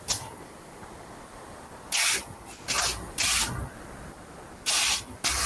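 Spray paint hissing in about five short bursts, the last a little longer, as a coat is sprayed on.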